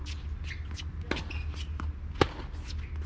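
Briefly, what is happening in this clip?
Tennis rally on a hard court.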